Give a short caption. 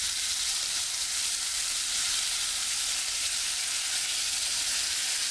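Butter and brown sugar caramel sizzling steadily in a hot cast iron skillet as wet canned pineapple slices are laid into it.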